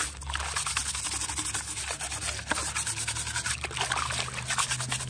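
Plastic-bristled scrub brush scrubbing a plastic toy gun in soapy water, in quick back-and-forth rubbing strokes.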